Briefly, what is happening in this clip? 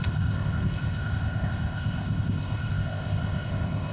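Claas Lexion 770 combine harvester threshing rapeseed.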